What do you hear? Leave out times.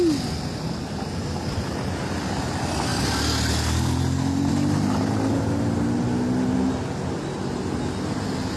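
Street traffic: cars passing close by, with two swells of tyre and engine noise.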